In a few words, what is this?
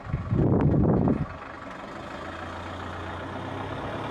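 van engine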